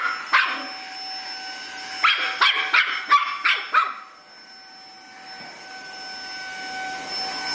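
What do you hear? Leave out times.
Saker 3-in-1 cordless mini vacuum cleaner switched on.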